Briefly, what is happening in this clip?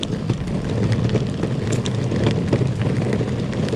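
Electric longboard rolling over a road surface: a steady low rumble from the wheels with many small irregular clicks and ticks.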